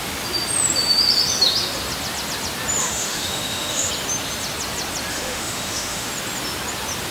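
Steady rushing of Looking Glass Falls, a waterfall pouring over rock. A bird chirps and trills high above it from about half a second in, loudest near the start and ending around five and a half seconds in.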